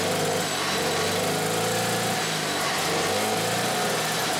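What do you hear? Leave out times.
Antique two-stroke engine running on a substitute carburetor.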